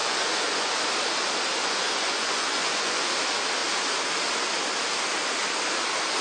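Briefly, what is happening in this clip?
Large waterfall, a broad sheet of heavy water plunging over a rock ledge into a misty gorge: a loud, steady rushing that never lets up.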